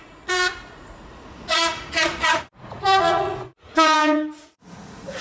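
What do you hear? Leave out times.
Rapid series of about ten short British train horn blasts, one after another, several stepping between a high and a low note.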